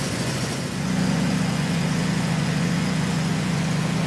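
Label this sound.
lawn tractor engine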